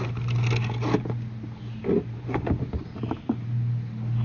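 Cardboard shoebox and tissue paper being handled: scattered rustling and a few light knocks, with a denser crinkly rustle about a second in, over a steady low hum.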